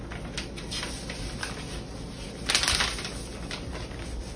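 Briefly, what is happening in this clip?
Paper inner sleeve rustling as a vinyl LP is handled and slid back into it.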